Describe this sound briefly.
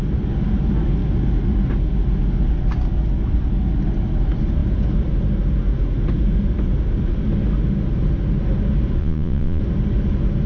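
Steady low rumble inside the cabin of a Boeing 737-800 taxiing after landing: its CFM56 engines at idle and the wheels rolling on the taxiway, heard through the fuselage.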